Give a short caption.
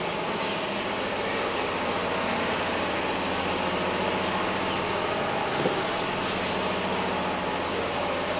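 Chickens and chicks.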